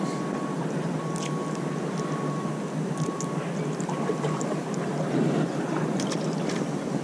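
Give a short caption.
Steady low rush of wind and harbour water against the rocks, with a few small clicks as fingers work at the hook.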